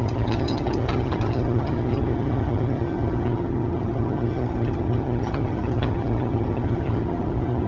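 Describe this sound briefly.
Bobcat E26 mini excavator's diesel engine running steadily under load, heard from the cab, while the hydraulics work the boom and bucket to backfill a trench. Scattered clanks and knocks of the bucket and stones come through it.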